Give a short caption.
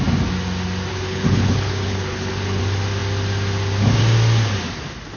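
2006 Cadillac CTS 2.8-litre V6 revved with a couple of throttle blips, held at around 2,000 rpm.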